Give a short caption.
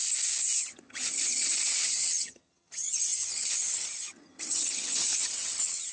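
A person imitating a mink's squeal by sucking air in through the teeth held on the bitten lower lip.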